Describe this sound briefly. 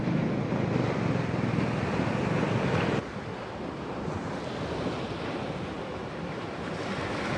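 Small sea waves breaking and washing up a sandy beach.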